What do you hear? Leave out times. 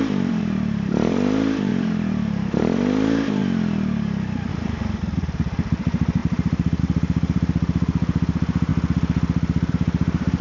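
110cc automatic scooter's single-cylinder four-stroke engine breathing through a Kenochi racing exhaust.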